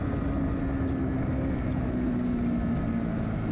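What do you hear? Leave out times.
KTM RC 390's single-cylinder engine at track speed, heard close up from the bike itself. The note falls and climbs again several times as the bike brakes into corners and accelerates out of them, with long stretches held high in between.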